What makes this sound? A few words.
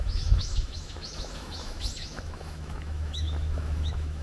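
bird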